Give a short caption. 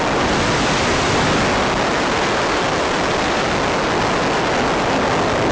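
Steady rushing noise on a model plane's analog FPV audio feed, with slight swells but no motor whine; the plane is gliding with its motor drawing almost no current.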